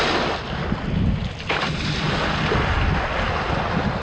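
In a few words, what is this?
wind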